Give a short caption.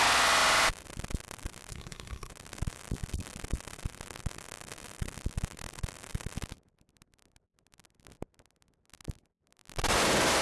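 Heavily distorted, clipped audio at maximum loudness.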